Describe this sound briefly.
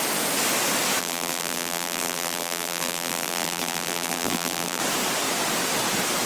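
Niagara River whitewater rapids: a steady, even rushing of water.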